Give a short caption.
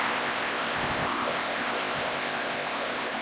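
Steady rushing noise, even and unbroken.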